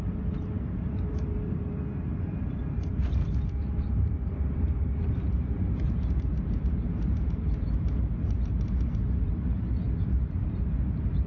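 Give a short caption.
Cabin noise of an Airbus A320 touching down and rolling out on the runway: a loud, steady rumble from the wheels and airframe with the jet engines' steady hum over it.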